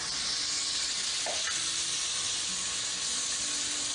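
Ground tomato paste sizzling as it lands in a hot cast-iron skillet of onions sautéed in butter, the sizzle swelling as it spreads, while a wooden spoon stirs it; a light knock about one and a half seconds in.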